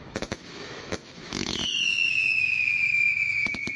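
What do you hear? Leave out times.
Consumer fireworks going off: rapid bangs and crackling, broken by stretches of rushing hiss.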